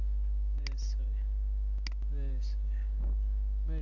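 Loud, steady electrical mains hum on the recording, deep and unchanging, with two sharp clicks about a second apart.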